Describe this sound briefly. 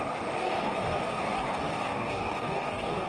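Electric motor and gears of a model train locomotive running along its track, heard right up close: a steady mechanical whine with gear rattle that cuts in abruptly and keeps an even level.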